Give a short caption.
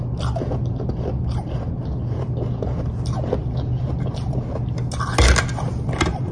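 Close-miked chewing of refrozen powdery snow ice: continuous fine crunching and crackling.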